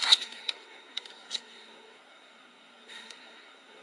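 Stiff plastic blister pack crinkling as it is handled, loudest in the first half-second, followed by a few light clicks and taps. A faint steady hum runs underneath.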